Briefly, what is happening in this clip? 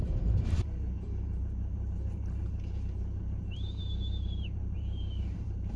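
Fox whistle blown in three high, squealing calls, the last one falling away, mimicking a rabbit in distress to lure foxes.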